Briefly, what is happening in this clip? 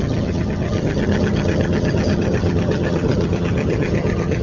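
A 1951 John Deere R's two-cylinder diesel engine running steadily under load as the tractor pulls a harrow, with a rapid, even beat.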